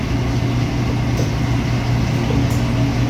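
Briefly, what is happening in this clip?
Chef's knife slicing through a pork loin.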